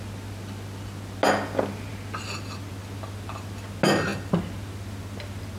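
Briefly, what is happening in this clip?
China tea service pieces (cup and saucer, plate, teapot and milk jug) set down one after another on a wooden table.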